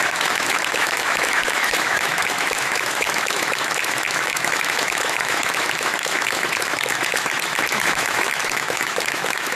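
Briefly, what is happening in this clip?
Audience applauding.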